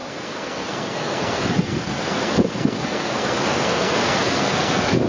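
Rough sea churning and rushing alongside a ship's hull, a steady rushing that slowly grows louder. Wind buffets the microphone in brief low thumps now and then.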